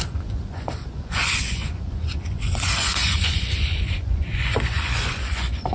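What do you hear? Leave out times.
Pages of a small Pentalic 4x6 paper sketchbook being turned and handled by hand. Faint paper rustles and swishes come several times, mixed with a few soft ticks.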